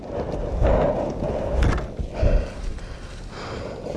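Heavy, out-of-breath breathing from an exhausted rider, a breath about every second, over thuds and scuffs of boots and a dirt bike being handled on the trail. No engine is heard running.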